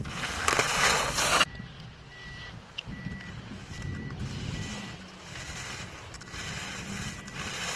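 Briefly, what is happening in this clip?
Slalom skis scraping and hissing on firm snow as racers carve turns past the gates.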